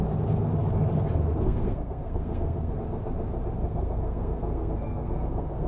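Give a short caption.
Interior of a city bus on the move: engine running and road rumble heard from inside the cabin.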